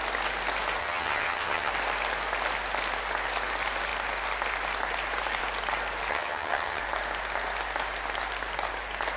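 Audience applauding: a dense, steady patter of many hands clapping that thins out and dies down near the end.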